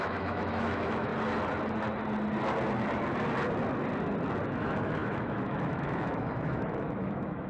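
Military aircraft formation, a large plane with jet escorts, passing low overhead: loud, steady engine noise with a low hum. The higher part of the noise drops away near the end.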